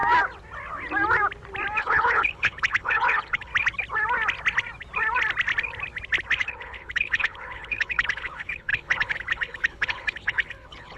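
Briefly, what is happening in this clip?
Common quail calls repeating densely without a break, a recording of the kind played as a hunting lure to draw quail in.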